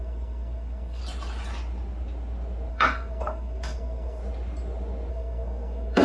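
A short pour of tequila from a metal jigger. Then a sharp click and a couple of small ticks as the jigger is put down and the bottle cap is screwed on. Near the end come two loud knocks as the glass tequila bottle is set down on the counter.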